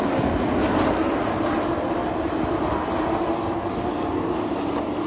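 Race truck engines running at speed around the oval, a loud steady drone.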